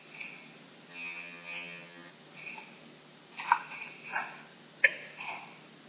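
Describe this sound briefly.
Computer mouse button clicking faintly, about fifteen short, sharp clicks at an uneven pace, several in quick pairs.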